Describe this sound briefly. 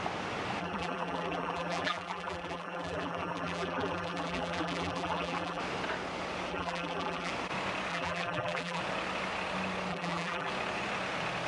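Fire engine's diesel engine idling steadily with a low hum.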